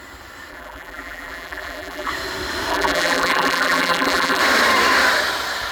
Soundscapes > Urban
The sound of a passing tram recorded on a phone in Tampere.
Field-recording, Tram, Railway